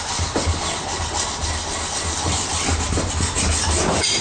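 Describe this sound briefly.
Palette knife scraping oil paint across a painting board in quick, repeated strokes.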